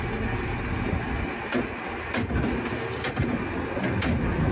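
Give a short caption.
San Francisco cable car pulling away from a stop.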